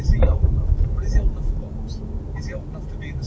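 Steady low rumble of a car driving slowly along a road, the engine and tyre noise heard from inside the cabin.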